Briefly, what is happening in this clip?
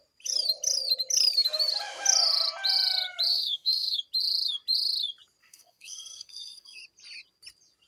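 Jongkangan birds calling, a wild one beside a caged one: several fast runs of high, repeated down-slurred chirps, with lower whistled notes between them.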